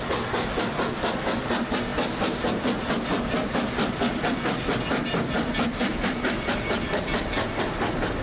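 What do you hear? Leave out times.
Rio Grande K-28 2-8-2 narrow-gauge steam locomotive working along steadily, its exhaust chuffing in rapid, evenly spaced beats.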